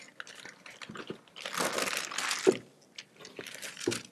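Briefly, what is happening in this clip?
Baking paper crinkling and rustling in irregular bursts as it is lifted and pressed by hand around a rolled sponge cake.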